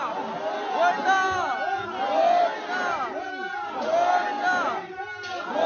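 A crowd of men shouting and calling out together, many voices overlapping in rising-and-falling cries.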